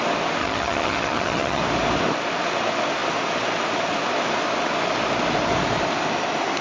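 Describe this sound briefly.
Trane XE1000 air-conditioning condensing unit running steadily, its compressor and condenser fan giving a continuous rushing hum. It has just been restarted with a hard-start booster fitted to its worn compressor, and its running current is within range.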